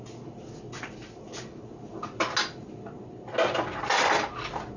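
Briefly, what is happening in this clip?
Kitchen clatter of dishes and utensils being handled.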